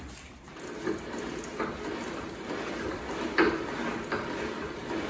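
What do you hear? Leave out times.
Small metal lathe running under power as a 10 mm tap cuts a thread into an aluminium workpiece spinning in the chuck. It makes a steady mechanical sound with uneven scraping pulses from the cut.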